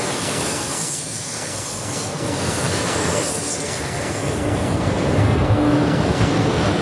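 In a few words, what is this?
freight train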